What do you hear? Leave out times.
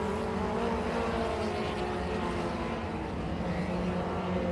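Mini stock race cars running laps on a dirt oval: several engines at once, their tones rising and falling as they pass.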